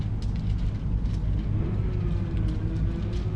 tree with strips, Grožnjan, Croatia - winter
winter sonic ambience in small istrian town, tree with tiny strips all-over tree crown, trunks sawing as typical identifier of the season